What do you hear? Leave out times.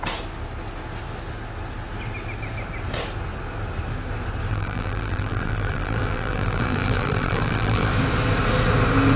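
A short BLS work train with a yellow-green service locomotive approaching and passing on curved track.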